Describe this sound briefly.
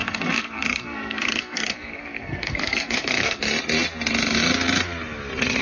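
Dirt bike engine revving up and down repeatedly as the rider rides wheelies, its pitch rising and falling with each throttle blip.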